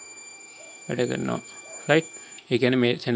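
A multimeter's buzzer sounds one steady high beep for about two and a half seconds, then cuts off suddenly, while the probes are held on the test leads.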